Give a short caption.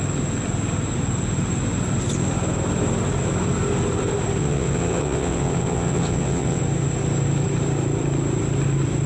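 Steady high-pitched insect drone over outdoor ambience.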